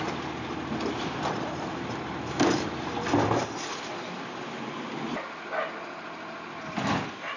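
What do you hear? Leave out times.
Heil Python automated side-loader garbage truck working: the lift arm cycles carts and the diesel engine runs, with several sharp bursts mid-way.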